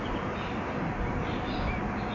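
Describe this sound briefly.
Outdoor background: a steady low rushing noise, with small birds chirping briefly several times over it.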